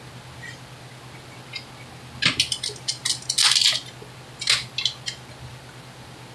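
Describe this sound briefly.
Irregular sharp clicks and short scrapes of a plastic opening tool levering along the edge of an LG K120 phone's screen, prying the display loose from its frame.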